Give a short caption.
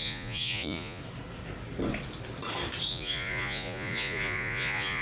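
Scattered clinks and taps of stainless steel plates and bowls.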